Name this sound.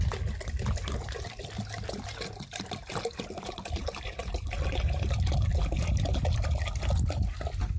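pouring water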